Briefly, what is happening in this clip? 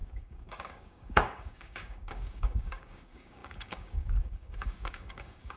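Small plastic rolling pin rolling out fondant on a countertop: soft rubbing and low bumps.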